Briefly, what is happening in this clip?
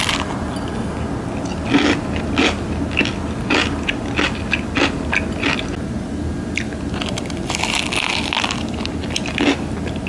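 Close-up chewing and crunching of a crusty pastry, in soft irregular bites.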